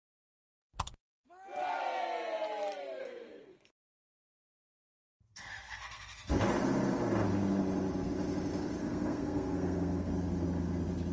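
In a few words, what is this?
car engine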